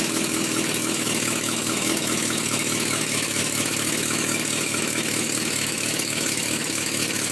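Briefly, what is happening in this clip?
Mini Moke's 81 hp BMC A-series four-cylinder engine running at a steady fast idle.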